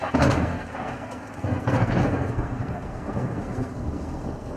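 Thunder over a steady hiss of rain: two loud peals, about half a second in and about two seconds in, each rolling on into a long low rumble that slowly fades.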